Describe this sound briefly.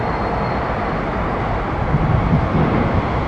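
N700S Shinkansen train running in on its viaduct. Its traction motors whine in a tone that falls slowly in pitch as it slows, over a rumble that grows louder.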